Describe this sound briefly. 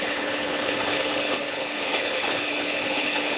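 Machinery running with a steady noisy hiss and a constant hum.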